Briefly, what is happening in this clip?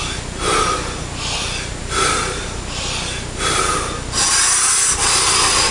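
Rapid, forceful Wim Hof-style breathing through the mouth.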